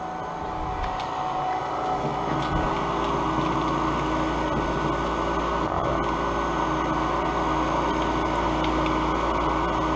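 Professional cotton candy machine running: a steady motor whir from the spinning head as it throws out sugar floss. There is one sharp click near the end.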